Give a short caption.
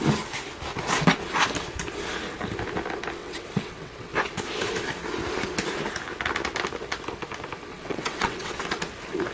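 Scattered clicks, knocks and creaks of an exit sign's housing being handled and pried at, trying to separate a glued-on cover.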